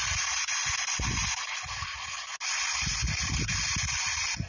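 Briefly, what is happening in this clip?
P-SB7 spirit box sweeping through radio frequencies.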